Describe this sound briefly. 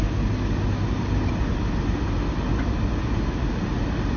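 Renault Clio 4 RS's 1.6-litre turbocharged four-cylinder engine and road noise heard from inside the cabin on track at speed: a low, steady drone.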